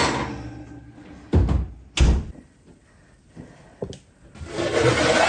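Metal baking sheet and oven rack clattering in an open oven: a sharp clank at the start, two more knocks about one and a half seconds in, a small click, then a second-long scraping rush of metal sliding near the end.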